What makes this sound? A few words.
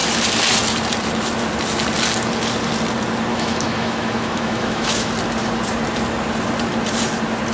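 tissue paper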